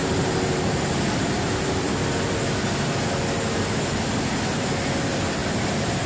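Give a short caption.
Large Cummins diesel generator set running with a loud, steady drone, heard close up inside the generator hall.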